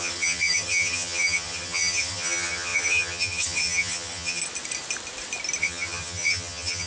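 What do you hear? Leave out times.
Small bells on hare hounds' collars jingling irregularly and continuously as the dogs move through the grass tracking scent, with a few low thumps.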